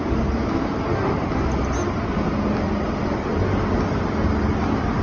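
Large Caterpillar wheel loader's diesel engine running steadily under load as it tips a bucket of earth into a dump truck, the engine noise mixed with the rush of pouring material.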